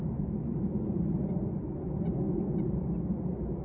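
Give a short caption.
Steady low outdoor rumble with a few faint, short, high bird chirps and clicks.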